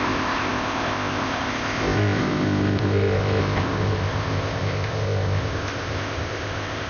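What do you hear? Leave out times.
Ferrari 488 twin-turbo V8s on the move.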